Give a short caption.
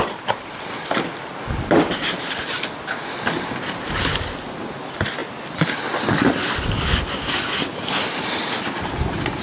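Cardboard sheets being handled on a wire dog crate.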